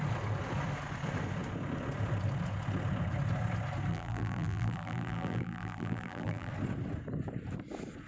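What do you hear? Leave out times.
Mahindra Major Jeep's diesel engine running under way, heard from inside the open-sided cab with road noise.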